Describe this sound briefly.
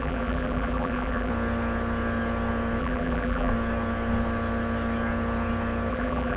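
Steady electrical mains hum with many overtones, unchanging throughout.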